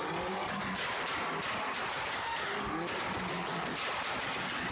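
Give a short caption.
Tuned MINI R56 four-cylinder engine revved again and again, its exhaust popping and banging in a rapid crackle: a tune that lights fuel in the exhaust to throw flames.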